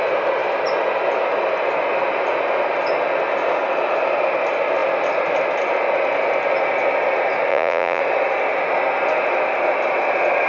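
Three-rail model diesel switcher locomotive running along the track pulling a flatcar: a steady whirring, rolling noise of motor and wheels at an even speed.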